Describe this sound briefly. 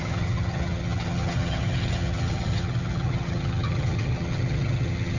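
Diesel engines of a Case sugarcane harvester and a New Holland 3630 tractor running steadily at working speed.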